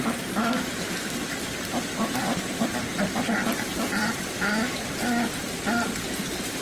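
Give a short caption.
Ducks quacking.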